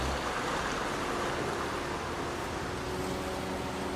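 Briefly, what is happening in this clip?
High-pressure water jet hissing as it sprays over steel excavator crawler tracks, over a steady engine hum.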